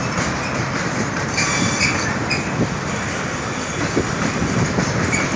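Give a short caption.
Freight train's covered boxcars rolling slowly through a curve: a steady rumble of steel wheels on rail.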